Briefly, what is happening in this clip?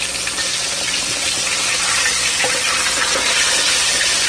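Breaded snapper fillets shallow-frying in peanut oil in a cast iron skillet on medium-high heat: a steady sizzle, with a few faint clicks of a fork and spoon working the fish in the pan.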